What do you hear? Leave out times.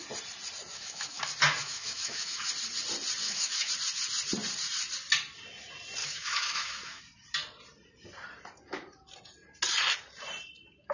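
Besan (gram flour) mixture being rubbed through a round metal mesh sieve onto a steel plate.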